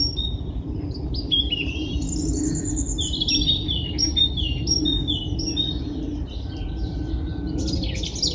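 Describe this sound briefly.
Small songbirds singing, one repeating a quick two-note phrase over and over while other chirps break in. A faint steady low hum runs underneath.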